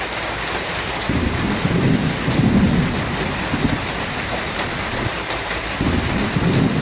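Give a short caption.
Steady heavy rain hiss with two rolls of thunder.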